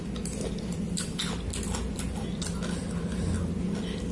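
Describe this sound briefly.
Metal spoon and fork clinking and scraping against a plate in scattered short clicks, over a steady low hum.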